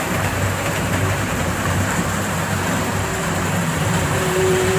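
Märklin H0 model trains running on the layout: a steady whirr of electric locomotive motors and metal wheels rolling on metal track.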